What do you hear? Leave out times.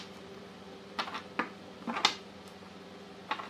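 18650 lithium-ion cells clacking as they are picked up and set down one by one on a wooden table, and the multimeter probe tips tapping their metal ends.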